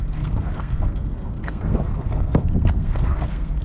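Kayak paddle strokes: the blade dipping and splashing, with irregular drips and water lapping at the hull, over a low rumble of wind on the microphone.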